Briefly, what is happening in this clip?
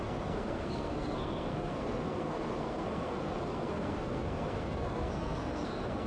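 A rain-swollen river rushing over rocks, a steady rushing noise, with a few faint bird chirps.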